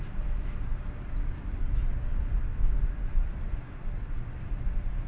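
Grain hopper wagons of a wheat train rolling past at a distance: a steady, low rumble of wheels on rail.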